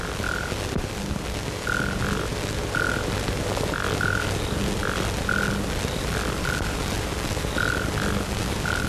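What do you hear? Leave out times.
Frogs croaking in a night ambience: short calls of the same pitch, often in pairs, repeating irregularly over a faint background hum.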